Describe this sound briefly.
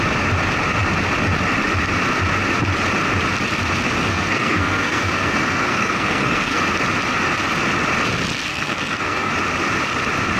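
Steady rush of wind and road noise from a moving truck, picked up by an action camera mounted on the outside of the body.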